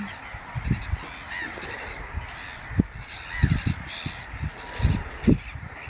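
Waterbird calls coming several times in short bouts, over irregular low rumbling thuds.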